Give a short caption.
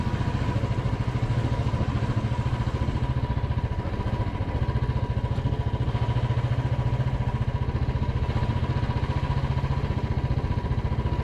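Royal Enfield Classic 350's single-cylinder engine running steadily at low riding speed, heard from the rider's seat.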